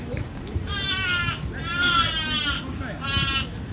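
Three high-pitched, wavering shouts from children, the middle one the longest and loudest.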